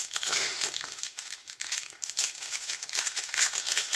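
Foil wrapper of a Pokémon TCG booster pack being torn open and crinkled by hand, a continuous crackly rustle.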